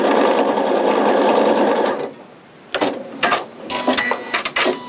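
Elna eXpressive 920 sewing machine stitching steadily through cotton fleece and lace, stopping a little over one and a half seconds in. A scatter of short clicks and knocks and a brief whir follow.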